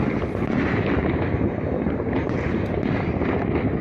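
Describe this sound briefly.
Heavy, continuous fireworks: dense overlapping bangs and crackle from many rockets and firecrackers.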